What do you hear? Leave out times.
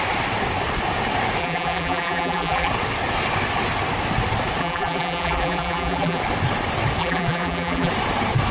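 An engine running steadily.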